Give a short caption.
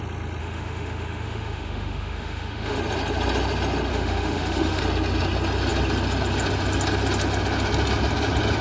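Tractor driving a front-mounted wheat reaper through standing wheat.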